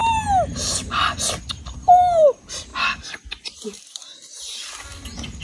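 An animal's drawn-out whining calls: one long call that rises and then falls, ending just after the start, and a shorter falling call about two seconds in, with a few faint crackles between them.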